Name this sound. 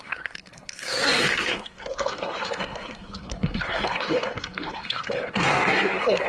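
swimming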